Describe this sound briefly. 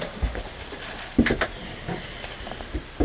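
Footsteps and knocks as the door of a small wooden outhouse is opened and someone steps inside.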